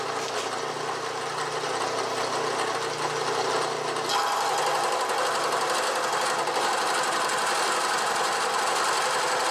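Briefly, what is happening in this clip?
Milling machine running with a form gear cutter milling the last tooth space of a steel gear blank held in a dividing head.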